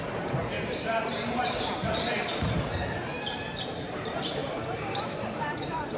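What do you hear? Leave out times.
Voices and chatter echoing in a gymnasium.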